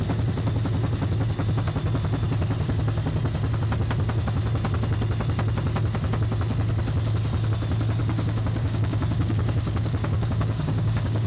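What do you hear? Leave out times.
Helicopter rotor and engine running steadily, heard from inside the cockpit: a loud constant low drone under a rapid, unbroken thudding beat from the blades.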